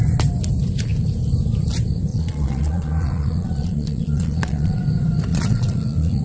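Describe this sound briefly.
Roosters crowing again and again in the background.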